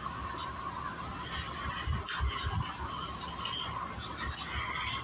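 Crickets chirping steadily in a continuous high-pitched trill, faint, with a small click about two seconds in.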